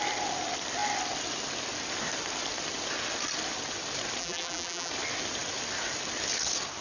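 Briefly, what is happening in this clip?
Spinach, potato and fried fish sizzling in a large metal cooking pot, with a metal spatula scraping the pot in short, irregular strokes as the mix is stirred.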